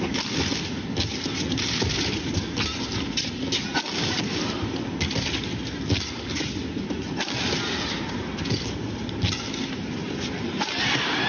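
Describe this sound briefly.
Badminton rally in an arena.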